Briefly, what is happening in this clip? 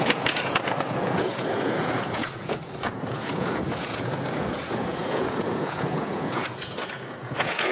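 Skateboard wheels rolling over rough, worn concrete, with sharp clacks of the board hitting the ground now and then.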